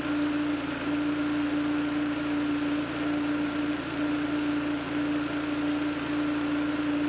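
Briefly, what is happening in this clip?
A small gasoline engine runs steadily at one constant speed, giving an unbroken hum with a strong steady tone.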